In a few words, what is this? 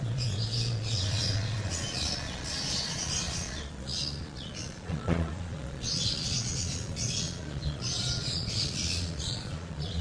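bird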